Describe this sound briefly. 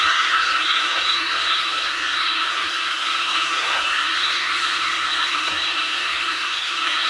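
Ryobi cordless drill spinning a magnetic black-sand separator attachment at a steady speed.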